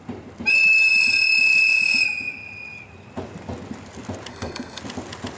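ED75 electric locomotive's horn sounding one loud, steady, high-pitched blast of about a second and a half, starting about half a second in. After it, the train's wheels click rhythmically over the rail joints as it approaches.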